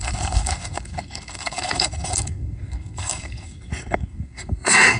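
Coins tipped out of a small metal jar, clinking and sliding onto loose dirt and gravel, with the crunch of soil under the jar and fingers. About four and a half seconds in comes a short, loud rasp.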